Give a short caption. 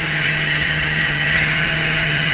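Polaris 550 fan-cooled two-stroke twin snowmobile engine running at a steady cruise, with a high whine from the drive alongside it. The engine pitch holds level.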